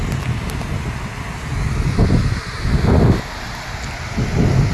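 Wind buffeting the microphone in gusts: an uneven low rumble that swells strongest about two and three seconds in.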